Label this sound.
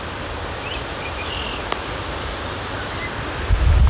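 outdoor ambience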